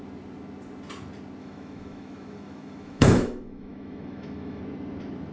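A hand slapping flat against a ceramic-tiled wall: one sharp, loud slap a little over three seconds in that dies away quickly, with a faint tap about a second in, over a steady low hum.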